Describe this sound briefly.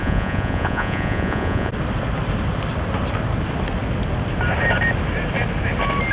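Roadside street ambience: a steady rumble of traffic with voices of people walking past.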